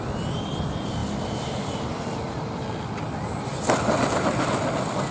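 Radio-controlled model jet running, a steady rushing noise with a faint high whine that glides up and down in pitch. About three and a half seconds in, a louder, rougher rush of noise sets in.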